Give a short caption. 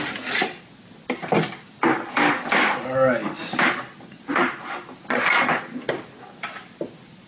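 A boxed trading-card package being handled and opened on a wooden table: irregular rubbing, sliding and knocking of the box and its packaging as the inner box comes out of its outer carton and is set down.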